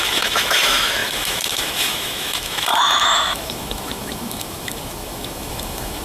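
Glass soju bottle being handled and opened: a series of sharp clicks and taps, then a short rushing sound about two and a half seconds in.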